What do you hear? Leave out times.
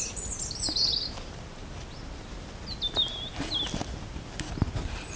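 Small birds chirping.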